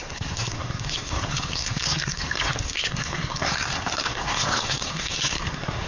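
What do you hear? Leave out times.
Water poured from a plastic dipper splashing and trickling over raw fish pieces as they are rubbed clean by hand.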